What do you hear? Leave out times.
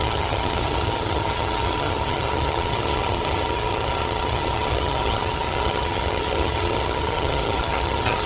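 Window air conditioner running.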